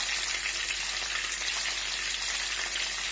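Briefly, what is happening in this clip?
Floured trout fillets frying in hot oil in a frying pan.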